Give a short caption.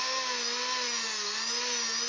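Electric hand planer running free at full speed, not cutting, in a test run after its cracked block was repaired. Its pitch wavers slightly.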